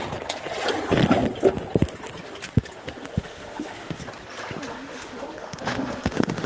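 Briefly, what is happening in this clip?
Seawater sloshing and gurgling in a narrow rock crevice, with scattered sharp knocks and scrapes throughout.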